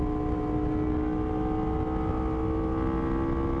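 Aprilia RSV4 Factory's 1,100 cc V4 engine through an SC Project exhaust, pulling steadily under acceleration at highway speed, its pitch rising slowly without a gear change.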